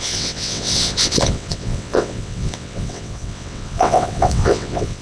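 A cardboard tube package being opened by hand: a soft sliding scrape, then a light pop about a second in. After that come scattered clicks and knocks as a plastic-capped spray bottle is handled, with the sharpest click about three and a half seconds in.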